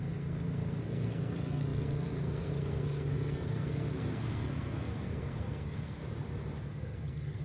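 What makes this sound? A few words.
engine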